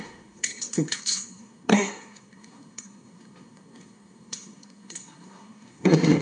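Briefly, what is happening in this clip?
Metal deadbolt parts clinking and knocking as they are handled and pulled apart by hand.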